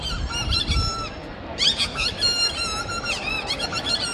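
A street performer dressed as a giant baby making high, squeaky baby-like squeals and cries in short, wobbling bursts, with a brief pause a little over a second in before the squealing resumes.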